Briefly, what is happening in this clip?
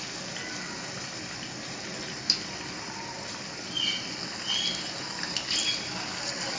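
Gram-flour-battered ajwain leaf bhajjis deep-frying in hot oil: a steady sizzle, with a few sharp clicks along the way.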